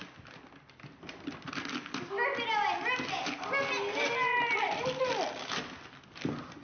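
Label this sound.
wrapping paper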